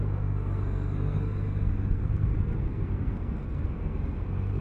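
Vespa GTS300 HPE scooter's single-cylinder engine running at a steady cruise, over a steady rush of wind and road noise.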